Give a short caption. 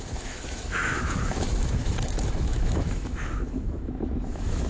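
Wind rushing over the microphone and the rumble and rattle of an enduro mountain bike riding down a rough trail, with sharp knocks from the bike over the ground.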